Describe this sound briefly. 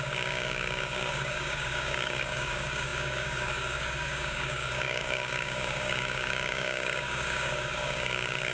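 A biplane's piston engine running steadily in cruising flight, with the rush of the airflow over the wing. The engine note and the wind noise hold constant throughout.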